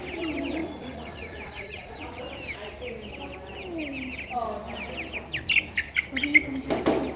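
Young chickens peeping with many rapid, high, falling chirps, getting louder near the end, when a brief burst of wing flapping comes about seven seconds in.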